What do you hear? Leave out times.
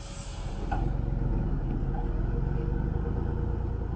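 Truck engine running.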